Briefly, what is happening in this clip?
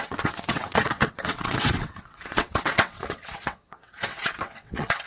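Packing tape and a cardboard shipping box being ripped open by hand: an irregular run of rips, crackles and scrapes.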